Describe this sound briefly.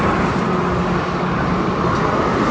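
Outdoor carnival ambience: a steady low mechanical hum under a wash of distant voices and traffic-like noise.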